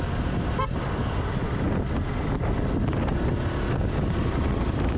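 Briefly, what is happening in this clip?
Steady wind noise on the microphone over the engine and tyre noise of a vehicle travelling along the road.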